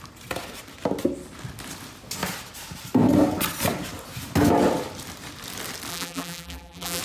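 Packing materials being handled: styrofoam blocks are moved about, with two louder sudden rubs or knocks near the middle. From about six and a half seconds in, a plastic wrap crinkles steadily around the air purifier.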